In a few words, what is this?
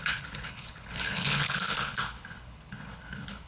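wooden model parts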